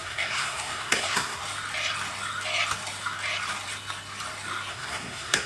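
A metal spoon stirring liquid in a stainless steel pot, swishing and scraping against the pot in repeated strokes, with a sharp clink near the end.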